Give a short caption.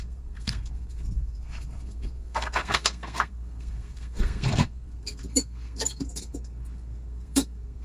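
Scattered small clicks and taps of plastic and metal RC kit parts being handled and set down on a work mat.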